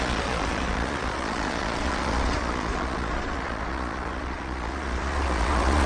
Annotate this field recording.
I'm not sure of the exact time and date of this recording; it was in October some time in 2002. It was one of those really sunny but really cold days. I had a minidisc player and a microphone borrowed from the radio department at University. I was mapping the sounds of the site where I had lived on a road protest in 1997, starting with this sound - the sound of the traffic that thundered over our heads when we slept beside the road in our thin tree houses and in our tents.